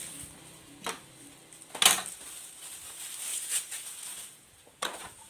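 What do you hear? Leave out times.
Plastic bubble wrap rustling and crinkling as it is handled, spread out and folded around small toy parts, with scattered sharp knocks and clicks of objects set down on a wooden tabletop.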